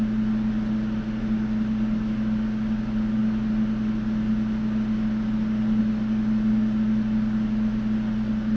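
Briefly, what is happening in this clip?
Steady low machine hum: a few fixed tones, one of them strongest, with no change in pitch or level.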